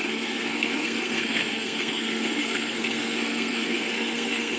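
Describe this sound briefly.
Electric mixer grinder blending green chillies and coriander leaves with a little water in its steel jar. First come a few knocks as the jar is fitted onto the base.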